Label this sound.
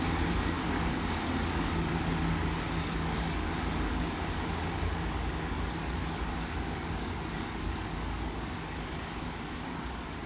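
diesel train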